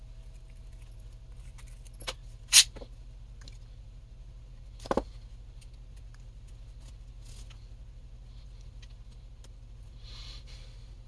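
A few sharp clicks and clinks of small plastic and metal RC-car transmission parts (Traxxas E-Revo 2.0 gearbox case and gears) being handled and fitted together by hand, over a steady low hum. The loudest click comes about two and a half seconds in, and a quick double click about halfway through.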